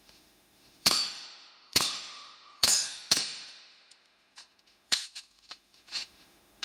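AR-15 rifle fired four times, the shots roughly a second apart, each trailing off in an echo, with a metallic ring after the first shots. Then comes a run of lighter clicks and rattles of magazine and rifle handling as the rifle is reloaded.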